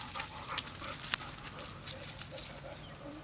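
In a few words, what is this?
puppy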